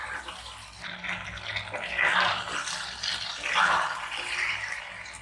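Baby corn chilli sizzling in its thick sauce in a pan as it is stirred, the sauce cooking down, with two louder stirring strokes about two and three and a half seconds in.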